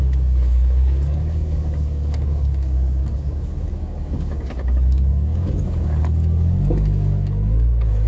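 Jeep's engine running at low revs under load while rock-crawling, its pitch rising and falling slightly, with a few light clicks and rattles.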